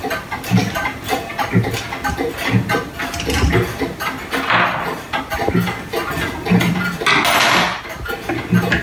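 Small clicks, clinks and rattles as a wooden-plated Black Forest clock movement is turned over and handled, over the ticking of pendulum wall clocks at roughly one knock a second. Two short rustling noises come about halfway and about three-quarters of the way through.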